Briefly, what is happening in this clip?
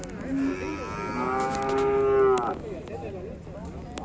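Cattle mooing.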